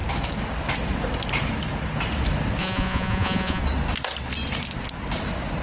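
Pull-out test rig under load: a steady low rumble with light metallic clicks about twice a second, each with a faint high ring. About two-thirds of the way through comes a single sharp crack, the loudest sound, as the concrete face beside the anchored rebar cracks under the jack's load.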